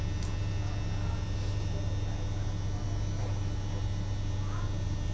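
Duewag B80C light-rail car's electrical equipment humming steadily, a strong low hum with a fainter higher buzz, holding one even pitch.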